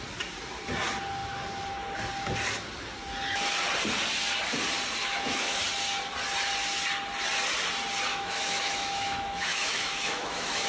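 Steel filler trowel scraping wood-filler paste across sanded parquet in repeated sweeping strokes, louder from about three seconds in; before that, quieter sounds of the filler binder being poured onto sanding dust. A steady high tone runs underneath and stops near the end.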